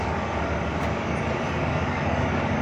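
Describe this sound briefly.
Hino AK8 bus engine heard from inside the cabin, running steadily under way at road speed, with a constant hiss of road noise from the wet road.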